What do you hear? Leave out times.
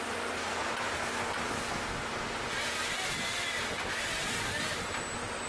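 Volvo EC210 excavator's diesel engine and hydraulics running steadily under load while a LogMax 7000XT harvester head works eucalyptus.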